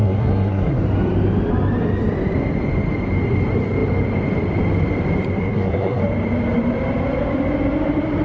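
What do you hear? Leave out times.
MTR SP1900 electric multiple unit pulling out of a station. Its traction motors give a whine that climbs steadily in pitch as the train accelerates, over a wheel-on-rail rumble.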